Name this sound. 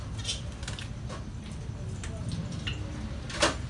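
finch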